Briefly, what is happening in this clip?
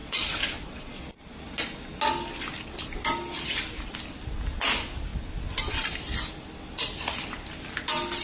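Metal spatula clinking and scraping against a metal wok while a soupy coconut-milk curry is stirred slowly.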